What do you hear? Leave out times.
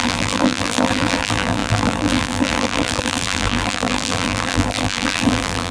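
A puppy sniffing and nosing about on a fleece blanket.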